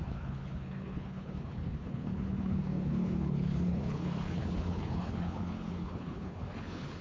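Small motorbike and scooter engines passing close by: the engine hum swells to its loudest about three and a half seconds in, then eases to a steadier, lower hum as more motorbikes come on.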